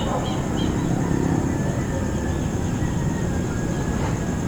Soundscapes > Urban
250731 050936 PH Dawn chorus and sunrise in Filipino suburb
Dawn chorus and sunrise in a Filipino suburb. I made this recording at about 5:15AM, from the terrace of a house located at Santa Monica Heights, which is a costal residential area near Calapan city (oriental Mindoro, Philippines). One can hear the atmosphere of this place during sunrise, with some crickets, dawn chorus from local birds, roosters and dogs barking in the distance, some human voices and activities, a vehicle passing by (at #3:18), as well as some distant fishermen’s motorboats and traffic hum. At about #11:25, the cicadas slowly start to make some noise, and the bell from the nearby church starts ringing at #16:53. Recorded in July 2025 with a Zoom H6essential (built-in XY microphones). Fade in/out applied in Audacity.
ambience, atmosphere, barking, bell, birds, Calapan-city, calm, chirping, chorus, church, church-bell, cicadas, crickets, dawn, dawn-chorus, dogs, field-recording, general-noise, morning, motorboat, motorboats, Philippines, residential, soundscape, suburban, sunrise, vehicles, voices